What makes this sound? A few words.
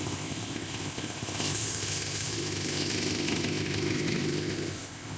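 go-kart engine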